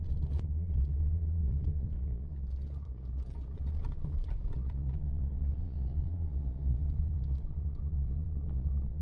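Car driving off-road over a sandy desert track, heard from inside the cabin: a steady low rumble of engine and tyres, with scattered short knocks and rattles.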